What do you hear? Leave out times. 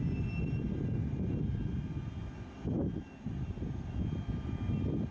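Bombardier Traxx E186 electric locomotive moving off slowly at the head of a tank-wagon train: a steady machine hum, like its cooling blowers, with faint high whining tones over it. An uneven low rumble that rises and falls, like wind on the microphone, runs underneath.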